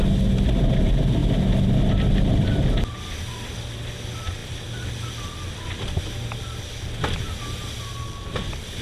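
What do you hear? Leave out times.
Small boat's outboard motor running under way, with wind and water noise.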